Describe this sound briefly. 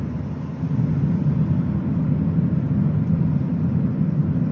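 Car interior noise heard from inside the cabin while driving: a steady low rumble of engine and road.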